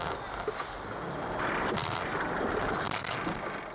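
Vehicle engines running under load as a Toyota Land Cruiser Prado is towed out of deep snow, with steady noise that grows louder about halfway through and a couple of sharp knocks about two and three seconds in.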